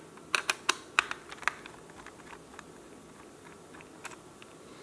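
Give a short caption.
Irregular small clicks and taps of a screwdriver and the plastic parts of a Kidde smoke alarm being handled, in scattered clusters, as the buzzer is unscrewed and lifted out and the photoelectric unit is pried at.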